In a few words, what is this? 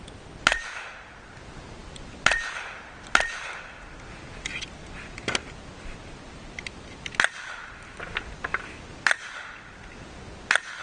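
pistol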